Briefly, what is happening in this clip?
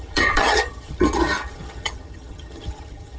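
A metal spoon stirring chicken, tomatoes and yogurt in a stainless steel pot, in a run of short scrapes and clinks against the pot.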